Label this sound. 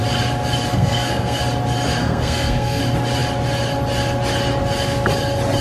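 rasping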